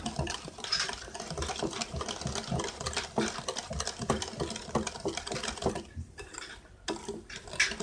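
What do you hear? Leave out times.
Hand wire whisk beating a runny batter of eggs, sugar, oil and yogurt in a glass bowl.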